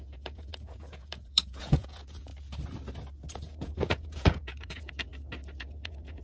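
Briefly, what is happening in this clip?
Hand screwdriver driving screws into metal brackets on wooden canvas frames, with the panels knocked and shifted as they are put together.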